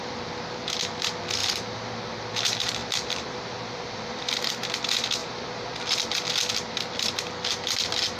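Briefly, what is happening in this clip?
A Xin Lexin stickerless 3x3 speed cube being turned fast during a solve.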